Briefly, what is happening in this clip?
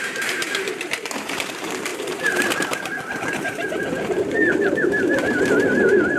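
A flock of domestic sport pigeons cooing, many at once, with scattered clicks.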